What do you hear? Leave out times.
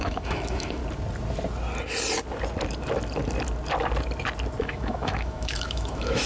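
Close-miked eating of carbonara Buldak stir-fried noodles.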